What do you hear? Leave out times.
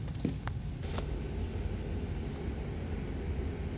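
City bus engine running with a steady low drone, heard from inside the passenger cabin while riding.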